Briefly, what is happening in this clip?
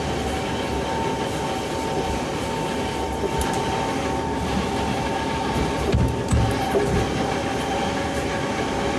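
Kawasaki C151 metro train running at steady speed between stations: a constant rumble of wheels on rail with a steady whine from the traction motors and gearing.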